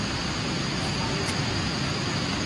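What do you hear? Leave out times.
Insects droning steadily on one high pitch, over a constant hiss.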